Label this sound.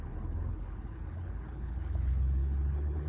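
rumble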